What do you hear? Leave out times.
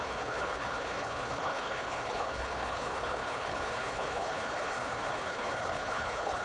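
Handheld hair dryer blowing steadily on a customer's hair, a constant rush of air with a thin steady whine running through it.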